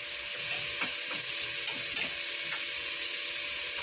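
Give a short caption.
Minced garlic sizzling steadily in hot oil in a pan, browning toward golden, while a wooden spatula stirs it with irregular scrapes and sharp taps against the pan.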